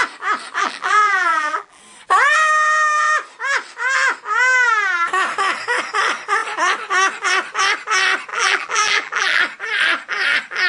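An elderly woman's shrill, high-pitched laughter. It starts as long held shrieks that fall in pitch, then from about halfway turns into a rapid cackle of about five short bursts a second.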